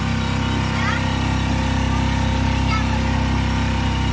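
Motorboat engine running steadily, a low even hum.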